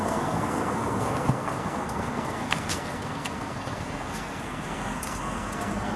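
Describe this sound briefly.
Steady city street noise of traffic on wet roads, with a low rumble on the microphone and a few faint clicks scattered through.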